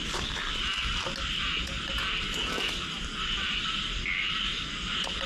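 Night chorus of frogs and insects, a steady, dense trilling, with scattered light clicks.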